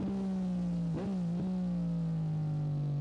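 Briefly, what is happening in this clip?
Yamaha MT-09's inline three-cylinder engine running through an Akrapovic carbon exhaust, heard on board while riding.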